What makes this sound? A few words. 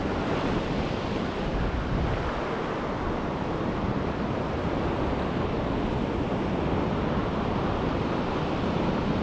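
surf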